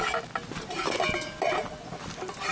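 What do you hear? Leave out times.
Metal camp cooking gear and utensils being handled and set down: a series of clinks and knocks, some with a short metallic ring.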